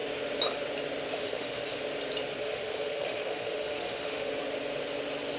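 Beer trickling from a tube into a stainless steel funnel and down into a bottle, over a steady background hum, with a light click about half a second in.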